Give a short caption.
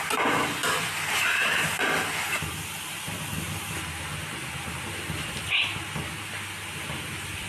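A spatula stirring and scraping frying tomato-onion masala in a non-stick frying pan, in quick repeated strokes over a steady sizzle.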